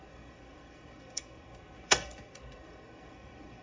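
Wire strippers working a lamp cord: one sharp snap about two seconds in, with a fainter click just before it and a few small ticks after.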